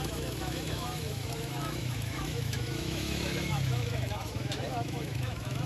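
Busy street ambience: a steady low rumble of nearby vehicle engines under background chatter, with a few light metal clicks of a spatula against a flat iron griddle.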